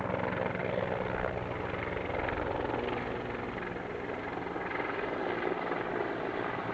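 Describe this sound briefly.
Mi-24P attack helicopter flying past: the steady sound of its main rotor and twin turboshaft engines.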